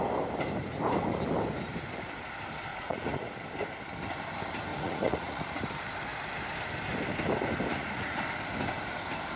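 Class 158 diesel multiple unit pulling out of the station and passing close by, its underfloor diesel engines running under power. Its wheels clatter irregularly over the rail joints.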